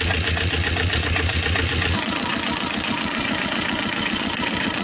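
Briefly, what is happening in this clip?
Tractor engine sounds in three sections with abrupt cuts between them.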